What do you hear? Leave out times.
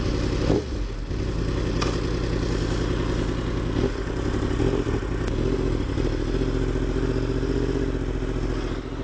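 Yamaha YZF-R1M's crossplane inline-four, with an Akrapovic full exhaust system, heard from the rider's seat while accelerating.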